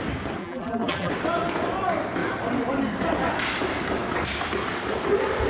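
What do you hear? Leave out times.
Hockey game sounds in a large hall: sticks and puck knocking and thudding against the floor and boards at irregular moments, mixed with players' shouts and calls.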